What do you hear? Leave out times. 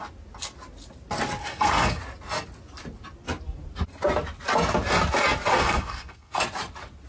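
Dry reed matting scraping and rustling as it is pulled and shifted across wooden roof beams, in several bursts with quiet gaps between.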